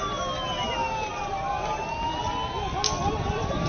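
A siren wailing slowly, its pitch sliding down and then back up, over the noise of a crowd's voices, with a single sharp crack about two and a half seconds in.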